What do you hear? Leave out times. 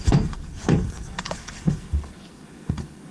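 Transmission fluid dripping and trickling from the underside of a Subaru Legacy into a drain pan.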